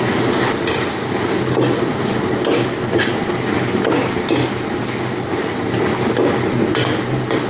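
A perforated steel ladle scraping and clinking against a wok about seven times as squid and vegetables are stir-fried, over a steady sizzle from the hot wok.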